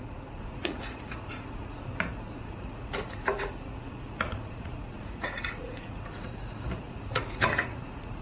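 Light, scattered taps and clicks as baked madeleines are picked up and set down on a wooden cutting board, about a dozen over a very quiet background.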